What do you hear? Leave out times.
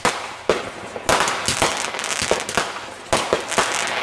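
Aerial fireworks launching and bursting overhead in quick succession.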